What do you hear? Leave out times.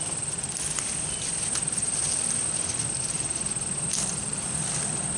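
Field insects singing a steady high-pitched drone, with a few sharp clicks and rustles from goldenrod stems being handled.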